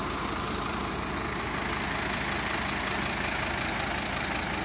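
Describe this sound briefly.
Diesel city bus engine running at standstill.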